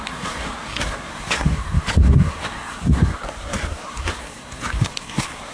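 Footsteps of a person walking with a handheld camera, irregular soft thumps with two louder ones about two and three seconds in.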